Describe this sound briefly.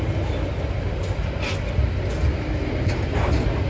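Freight train wagons rolling past over the rails: a steady low rumble with irregular metallic clanks and clatter.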